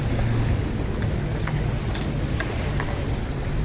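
Small waves washing over a pebble and rock shoreline, heard as a steady outdoor wash with a low hum under it and a few light clicks.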